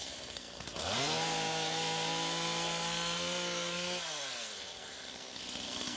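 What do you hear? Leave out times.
Stihl MS 170 two-stroke chainsaw running. It gives a couple of quick throttle blips.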